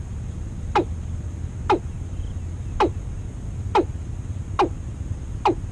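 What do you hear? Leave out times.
A bird's short, sharp call notes, each sliding quickly downward.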